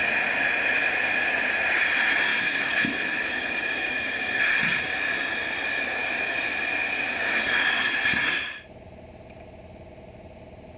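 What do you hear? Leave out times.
Compressed air rushing through a hydraulic chainsaw's motor: a loud, steady hiss with a steady whine over it, as shop air blows out the motor.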